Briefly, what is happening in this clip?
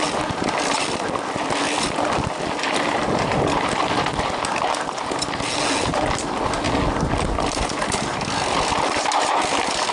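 Mountain bike ridden over a rough dirt forest trail: tyres rolling and crunching on dirt, with frequent sharp rattles and knocks from the bike and the handlebar-mounted camera as it runs over bumps and roots.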